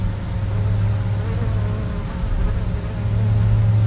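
A steady low buzzing hum, with faint wavering tones above it.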